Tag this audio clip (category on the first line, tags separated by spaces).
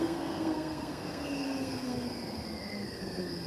Soundscapes > Urban
transport streetcar